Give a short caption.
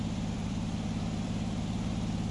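Circular sawmill running.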